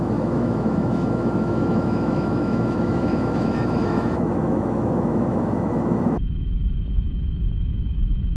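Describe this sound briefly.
Loud, steady rushing noise with a low hum.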